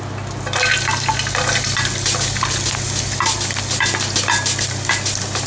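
Chopped garlic sizzling and crackling in hot cooking oil in a nonstick frying pan as it is sautéed. The crackle starts about half a second in, over a steady low hum.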